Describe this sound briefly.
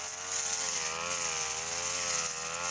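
Backpack brush cutter engines running under load while cutting undergrowth, their pitch rising and falling in quick waves as the blade bites into the weeds and frees up, with frequent ticks of cut debris.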